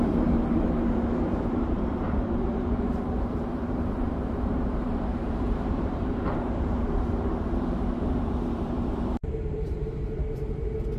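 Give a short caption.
Steady hum of a ferry's machinery on its open top deck, with wind rumbling on the microphone.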